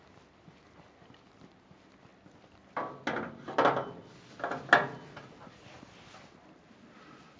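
Aluminium ladder knocking and clattering against the metal side of a combine harvester as it is set up, a handful of sharp knocks over about two seconds starting about two and a half seconds in.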